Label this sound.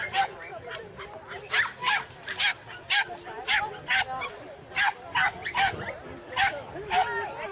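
dog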